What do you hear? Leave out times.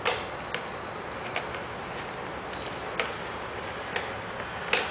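Irregular plastic clicks and taps as hands fit and remove a mop cloth holder on the underside of a robot vacuum.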